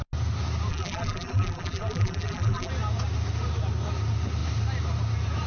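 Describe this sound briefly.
A motorboat's engine running steadily with a low drone, heard from on board the moving boat.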